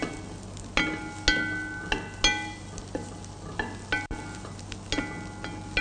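Wooden spoon stirring cauliflower florets in a white enamel pot, knocking against the pot every half second to a second, each knock leaving a short ringing tone. Under it, a faint sizzle of the florets sautéing in butter.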